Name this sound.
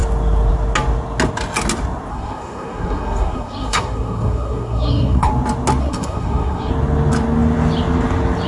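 spirit level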